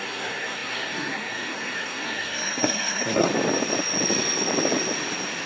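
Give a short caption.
Freight train rolling past.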